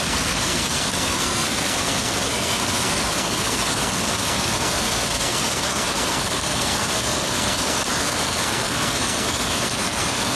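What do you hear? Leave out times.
Heavy, torrential rain pouring down: a steady, dense hiss that does not let up.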